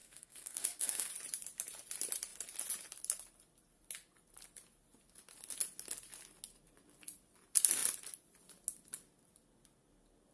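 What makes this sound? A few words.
plastic bag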